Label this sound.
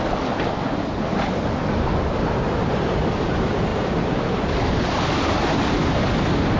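ocean waves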